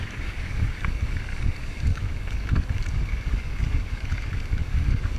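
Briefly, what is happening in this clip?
Wind buffeting the microphone over a steady low rumble of a camera jostled while moving along a dirt trail, with irregular knocks and a few sharp clicks.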